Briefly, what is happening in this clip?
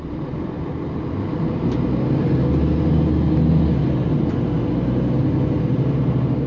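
Mercedes OM457 hLA six-cylinder diesel of a Setra S417 UL intercity bus heard from inside the passenger cabin, running steadily as the bus drives.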